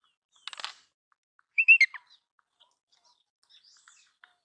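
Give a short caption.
Outdoor chirping: faint, scattered short high chirps.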